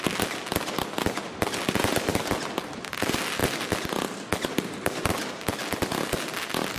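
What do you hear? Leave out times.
Chained consumer firework batteries firing in quick succession.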